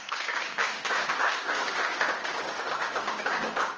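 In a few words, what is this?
applause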